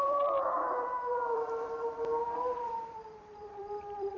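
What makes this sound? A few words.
howl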